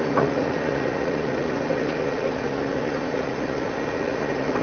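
Sharp 1660C engine lathe running steadily at a low spindle speed of about 75 RPM: an even hum from its 7.5 hp main motor and headstock gearing, with one faint click about half a second in.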